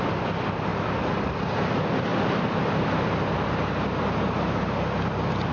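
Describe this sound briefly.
Steady low drone of ships' diesel engines under a constant noisy hiss, without change in level.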